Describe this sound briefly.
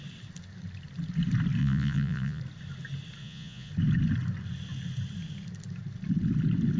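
Scuba diver breathing through a regulator underwater.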